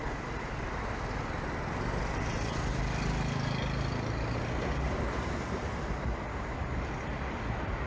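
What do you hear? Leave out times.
City street traffic: vehicles running past in a steady wash of road noise.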